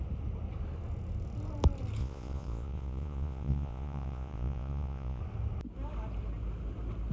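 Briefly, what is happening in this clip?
A small tour boat's engines droning steadily, with water and wind noise.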